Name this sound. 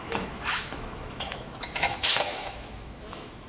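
clinks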